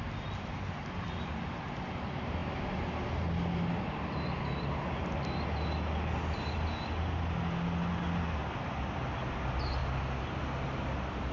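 Low, steady rumble of distant motor traffic that swells slightly through the middle, with a few short, high bird chirps.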